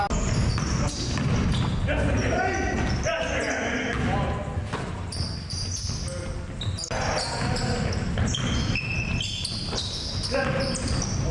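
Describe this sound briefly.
Basketball bouncing on a gym's hardwood floor during play, among players' unclear calls and shouts, with the echo of a large hall.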